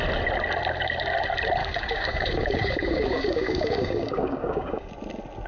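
Underwater bubbling and gurgling water picked up by a submerged action camera as a freediver descends; the sound changes abruptly about four and a half seconds in.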